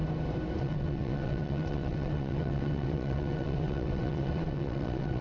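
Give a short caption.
Steady cabin noise of a Boeing 737-700 taxiing: its CFM56 jet engines running at low thrust with a rolling rumble from the wheels.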